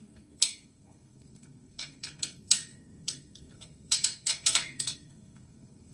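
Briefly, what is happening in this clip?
Spanner working the nuts on the bolt assemblies of a steel stand's tilt adjuster: irregular metallic clicks and clinks in small clusters.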